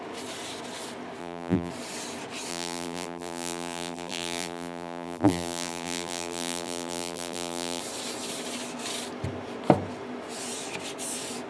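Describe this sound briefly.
Rag rubbing an oil finish into a figured-wood guitar fretboard, a steady scratchy back-and-forth rubbing, with a few sharp knocks scattered through.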